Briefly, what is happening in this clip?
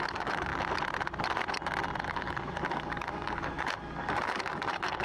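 John Deere X739 lawn tractor's engine running steadily under load as it tows a 48-inch Brinly spike aerator, with a continuous rattle and clatter from the aerator's steel tines and frame rolling over the ground.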